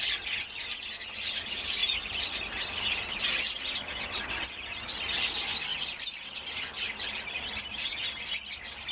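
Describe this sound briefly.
Rosy-faced lovebirds chattering while mating: a dense, unbroken stream of high chirps and twitters.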